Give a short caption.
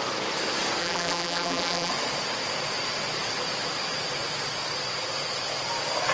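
Steady high-pitched chorus of insects buzzing without a break.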